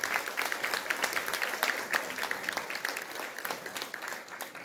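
Audience applauding: many hands clapping in a dense patter that fades toward the end.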